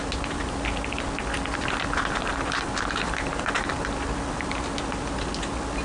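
Light, irregular clicking and crinkling as a sheet of rice paper is folded and pressed around dumpling filling on a ceramic plate. The clicks are busiest between about one and three and a half seconds in.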